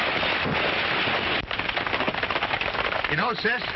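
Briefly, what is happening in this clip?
Horse-drawn stagecoach on the move.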